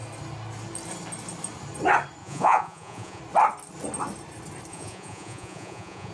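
Small dog barking four times in quick succession, starting about one and a half seconds in; the last bark is fainter.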